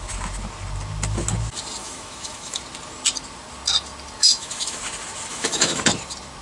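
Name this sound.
cordless drill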